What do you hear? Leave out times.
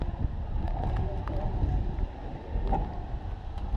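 Wind buffeting the camera microphone in a steady low rumble, with scattered light clicks and a few faint voices.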